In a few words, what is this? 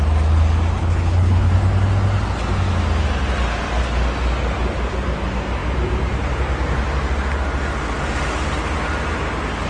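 car engine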